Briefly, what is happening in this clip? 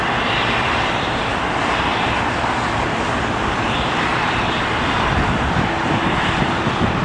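Jet airliner engines at takeoff power, a loud steady rush.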